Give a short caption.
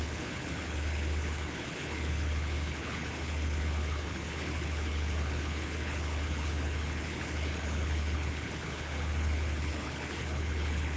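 Diesel-hauled passenger train standing at the platform with its engines running: a steady drone over a loud low rumble that comes and goes.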